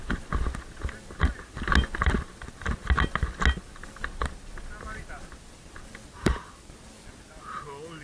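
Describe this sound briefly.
A mountain bike clattering down a rough, rocky trail: bursts of sharp knocks and rattles as the wheels and frame are jolted over rocks.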